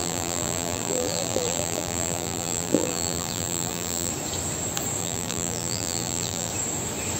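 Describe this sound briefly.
Outdoor insect chorus: a steady high-pitched insect drone.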